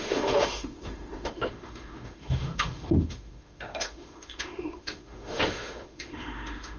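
Eating at the table: noodles slurped from a bowl of beef rib soup, with chopsticks and a spoon clicking against ceramic bowls. One louder knock comes about two and a half seconds in.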